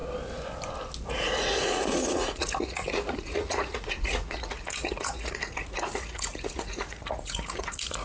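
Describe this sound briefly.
Close-miked eating of bulgogi hot pot and kimchi: wet chewing with many small mouth clicks.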